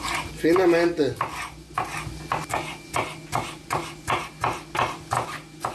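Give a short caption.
Chef's knife finely dicing bell peppers on a wooden cutting board.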